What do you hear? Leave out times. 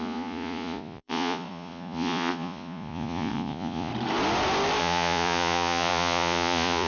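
Engines of lifted mud-bog trucks revving hard through a mud pit, their pitch repeatedly climbing and falling.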